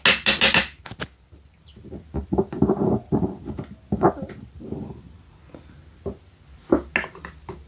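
A metal fork scraping and clinking against a steel bowl of melted chocolate, loudest about half a second in and again briefly near the end. Softer, lower scraping and shuffling fills the middle.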